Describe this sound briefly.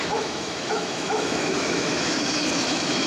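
Electric low-floor tram passing close by on street track.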